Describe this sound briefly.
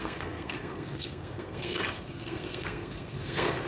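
Blocks of reformed gym chalk filled with dried black paste being crushed and crumbled in the hands: dry, crunchy crumbling.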